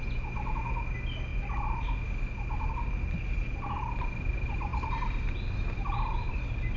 碧湖公園, Taipei City - in the Park
Frogs sound, Insects sound, Birdsong, Dogs barking, Traffic Sound